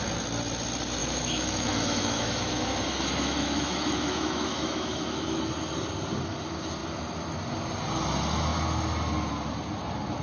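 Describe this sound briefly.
Diesel engines of dump trucks and a crawler bulldozer running under load, a low rumble that swells and eases several times.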